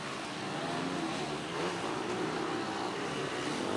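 Several motocross dirt-bike engines revving up and down together, their pitch rising and falling continuously as the bikes work around the track.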